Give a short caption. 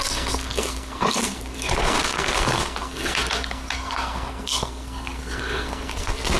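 Packaging crinkling and rustling as it is handled, in irregular bursts with quieter stretches between.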